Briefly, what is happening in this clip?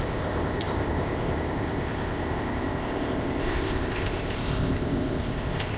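Mercedes-Benz Citaro city bus engine running while the bus stands still.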